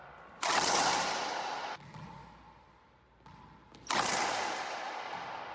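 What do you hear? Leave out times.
Racquetball shots on an enclosed court.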